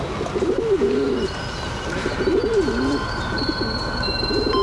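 Pigeon cooing in about four low, wavering phrases, each under a second long. Faint steady high tones come in about a second in and shift pitch in steps.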